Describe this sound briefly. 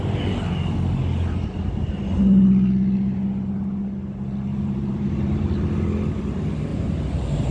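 Road traffic.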